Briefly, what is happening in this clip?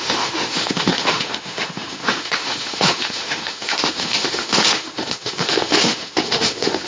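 A yellow padded paper mailer envelope being ripped open and crinkled by hand, in irregular bursts of tearing and rustling paper.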